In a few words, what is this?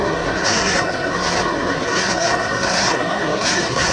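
forge blower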